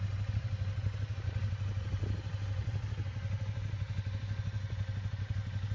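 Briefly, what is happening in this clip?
A Triumph motorcycle's engine running at high revs on the move, with wind noise and a couple of drops in pitch.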